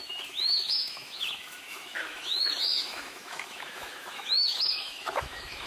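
A songbird singing the same short phrase of high, arching notes about every two seconds, with a faint dawn chorus behind it. A soft knock comes once a little past halfway.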